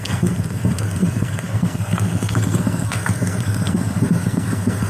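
Steel spatula stirring puffed rice in a wok: a run of small irregular clicks and scrapes of metal on the pan and the dry grains, with a few sharper ticks midway.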